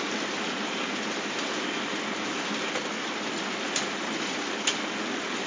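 K'nex robot arm's gear trains and transmissions running steadily under motor drive during a programmed test run. There are two sharp clicks about a second apart past the middle.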